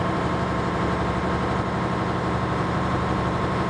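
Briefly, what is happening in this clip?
Fishing boat's engine running steadily, an unchanging drone.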